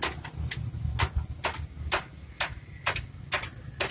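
Ratchet wrench clicking about twice a second, evenly spaced, as it works the nut off the rear brake torque arm.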